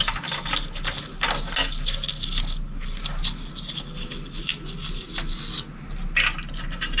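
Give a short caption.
Gloved hands handling wires and pulling push-on terminal connectors inside a sheet-metal heater housing: scattered clicks, taps and rustling.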